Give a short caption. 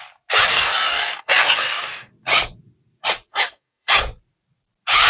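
Unboxing sounds.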